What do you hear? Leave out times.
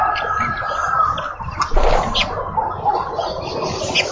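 Birds at a garden feeder.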